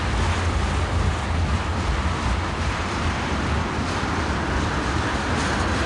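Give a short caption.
Freight train of tank cars rolling past close by: a steady rumble of steel wheels on the rails with the clickety-clack of wheels over rail joints. A faint, thin wheel squeal comes and goes over the top.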